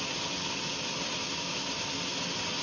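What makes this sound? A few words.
band sawmill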